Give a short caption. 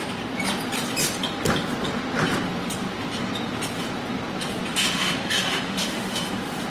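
Gymnastics bar squeaking and creaking over and over as a gymnast swings on it.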